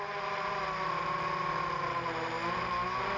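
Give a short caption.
Brushless motors and propellers of a ZMR250 racing quadcopter whining in flight, heard close up from a camera on the quad; the whine rises and falls in pitch as the throttle changes.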